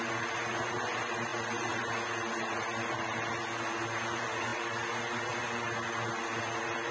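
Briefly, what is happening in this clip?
Eight electric propellers of a SkyDrive SD-03 flying car, in four contra-rotating pairs, running steadily as it hovers: an even drone with a constant pitch.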